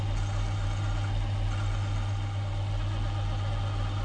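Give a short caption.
Milling machine motor and spindle running steadily, turning a 1/8-inch drill as it feeds down through a steel flywheel into the crankshaft beneath.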